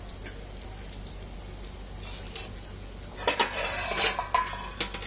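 A metal spoon scraping and clinking against a ceramic bowl as omelette batter is emptied into a frying pan, over a faint sizzle of the batter in hot butter and ghee. The clinks and scrapes come in a quick run from about three and a half seconds in.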